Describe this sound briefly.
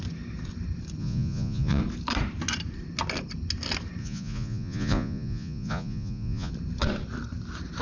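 Hand tools working on a tractor's brake actuator linkage.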